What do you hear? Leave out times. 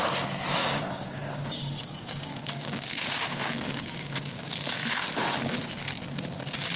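Hands crushing and crumbling soft, dry grey concrete: gritty crunches, with crumbs and dust sifting and pouring through the fingers, in irregular bursts.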